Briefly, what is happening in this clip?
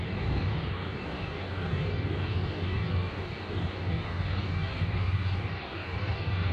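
Jet engines of an Air New Zealand Boeing 787-9 on final approach with its gear down: a steady low rumble that swells and fades, with a faint high whine over it.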